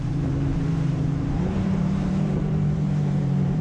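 Motorboat engine running hard while towing a tube, its pitch stepping up twice in the first two seconds as it accelerates, then holding steady. A rushing noise of wind and water runs under it.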